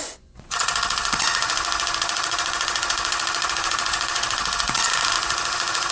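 A fast, even mechanical ticking over a faint steady tone, with two sharp clicks, one about a second in and another about four and a half seconds in.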